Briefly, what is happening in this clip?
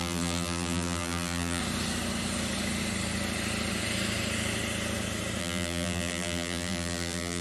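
Scania R580 truck's V8 diesel engine running under load with a steady deep note.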